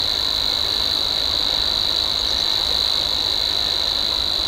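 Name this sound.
Savi's warbler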